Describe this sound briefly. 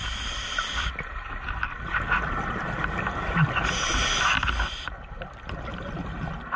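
Scuba diver breathing through a regulator underwater.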